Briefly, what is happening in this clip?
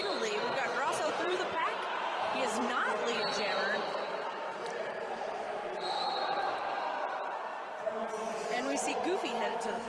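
Quad roller skates on a hall floor during a jam: many short squeaks from wheels and stops sliding on the floor.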